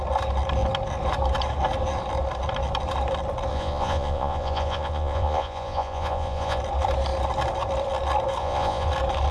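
A vehicle's motor running at a steady pitch while riding over a rough dirt trail, with low rumble and many small rattles and clicks from the bumps.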